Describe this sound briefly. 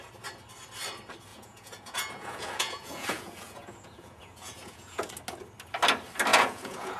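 Scattered metal clinks and knocks of hand tools against engine parts while the drive belt is worked off a Ford 302 V8.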